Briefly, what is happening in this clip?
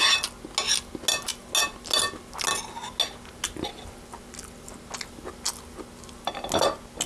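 Close-up eating sounds: wet chewing and mouth clicks of boiled pork, rice and vegetables, with a spoon and fork clicking on the plate now and then. The sounds come in busier bursts.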